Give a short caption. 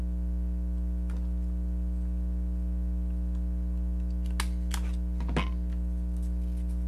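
Steady electrical hum.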